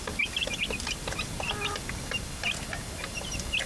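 Young native chickens peeping and chirping over and over while they feed, with scattered light taps of beaks pecking at plastic trough feeders. A single fuller cluck comes about halfway through.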